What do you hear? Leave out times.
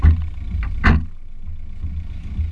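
Audi A4 B6's engine running with a steady low rumble, heard close up through a camera fixed to the car's front wing.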